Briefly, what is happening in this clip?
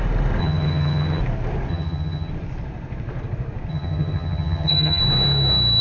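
Car driving: a steady low rumble of engine and road noise.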